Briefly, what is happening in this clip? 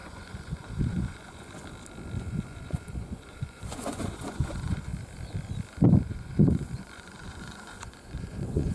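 Uneven low rumbling of wind on the microphone, coming in gusts with a few louder thumps.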